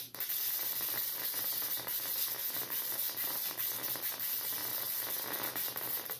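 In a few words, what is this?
electric arc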